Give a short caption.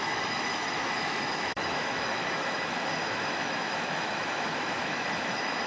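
Twin-engine fighter jets running on the flight line: a steady jet rush with a high turbine whine in several held tones.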